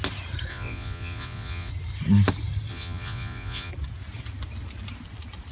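A single sharp click about a third of half a second in, and a brief murmur of a voice about two seconds in, over a steady low rumble with faint scattered ticks.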